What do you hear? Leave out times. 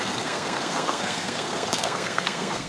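Water flowing steadily, like a running stream or channel.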